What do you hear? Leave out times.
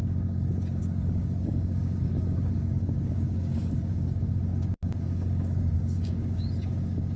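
Steady low drone of the fishing boat's engine running, with a few light clicks from tackle being handled on deck.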